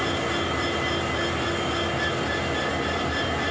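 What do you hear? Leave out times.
Diesel locomotive running close by: a steady engine drone with several held tones.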